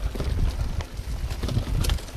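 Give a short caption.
Mountain bike riding a dirt singletrack: a low rumble of tyres on the trail and wind on the microphone, with rapid rattles and knocks from the bike over bumps.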